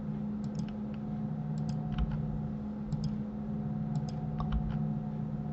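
Quick clicks from a computer mouse and keyboard, many in close pairs, about once a second, over a steady low electrical hum.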